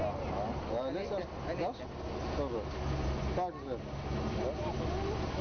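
GAZelle light truck's engine idling steadily, with children's and adults' voices talking over it.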